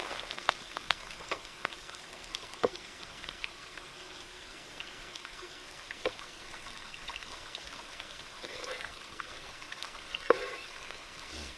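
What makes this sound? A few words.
frying pan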